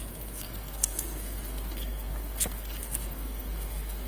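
A few faint clicks and light rustling as a plastic model-kit part is handled in the fingers, over a steady low electrical hum.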